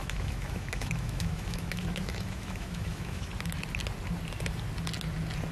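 Several cats crunching dry kibble from a metal bowl: a dense, irregular crackle of small clicks, over a low steady rumble.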